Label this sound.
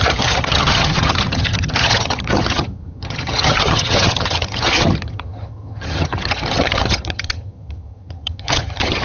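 packaging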